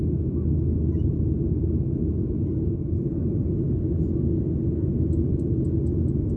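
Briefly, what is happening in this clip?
Steady, low-pitched cabin noise of a Boeing 737-800 in its climb after takeoff: the two CFM56-7B24 engines and airflow heard from a window seat near the wing.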